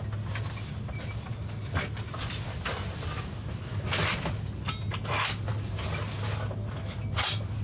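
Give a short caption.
Irregular knocks and clunks of camping gear being packed into an SUV's cargo area, as flat boxes and bags are set down and pushed into place.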